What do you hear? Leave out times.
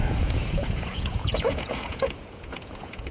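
Water sloshing against a boat's side as a pike is held in the water and unhooked, with a few sharp clicks from the lure and hooks.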